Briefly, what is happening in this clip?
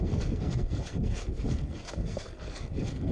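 Running footsteps through woodland brush, heard close up from a helmet-mounted camera, with gear jostling on each stride.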